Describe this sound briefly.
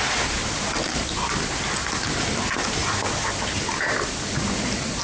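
Cocker spaniel biting and crunching into a cabbage held in a hand: irregular crisp crunches.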